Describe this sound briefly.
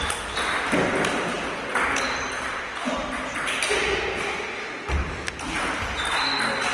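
Table tennis rally: the ball clicking off bats and table in quick succession, with short high squeaks of sports shoes on the wooden hall floor.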